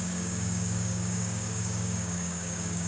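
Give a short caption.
Insects trilling steadily in a high, continuous tone over a constant low hum.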